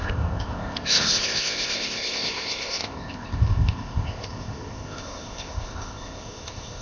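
Fly reel's click-and-pawl ratchet buzzing for about two seconds as line is wound in, starting and stopping sharply. Wind rumble and handling knocks on the microphone around it.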